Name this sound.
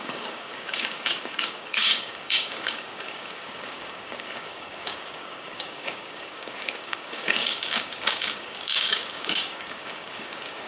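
chain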